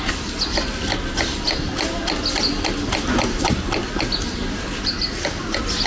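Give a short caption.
Small knife chopping a cucumber on a wooden cutting board.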